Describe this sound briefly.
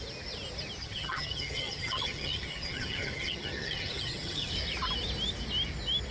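Outdoor bird ambience: small birds singing and twittering throughout, with a low rumble of wind on the microphone at times.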